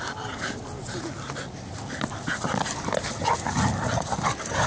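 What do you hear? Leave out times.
Two dogs, a Carolina dog and a rottweiler mix, tussling in play over a ball they both hold in their mouths, panting.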